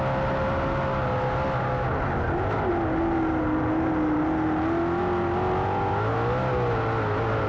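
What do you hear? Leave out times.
A 410 sprint car's V8 at racing speed, heard onboard.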